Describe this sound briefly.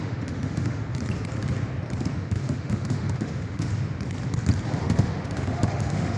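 Several basketballs being dribbled on a hardwood gym floor at once, the bounces overlapping into a dense, irregular run of impacts.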